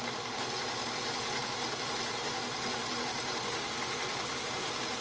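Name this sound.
drill motor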